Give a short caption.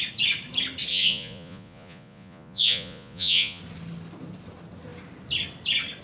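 Budgerigars chirping and chattering: short, sharp, high calls in quick runs through the whole stretch.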